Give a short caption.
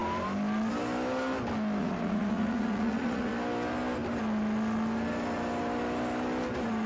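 Ford Escort rally car's engine heard from inside the cabin at full effort on a gravel stage.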